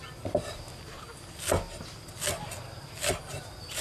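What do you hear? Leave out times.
Cleaver chopping vegetables on a thick wooden chopping block.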